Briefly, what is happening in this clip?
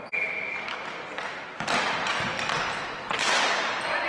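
Ball hockey game sounds on a gym floor: irregular sharp clacks of sticks and ball on the hardwood, echoing in the hall.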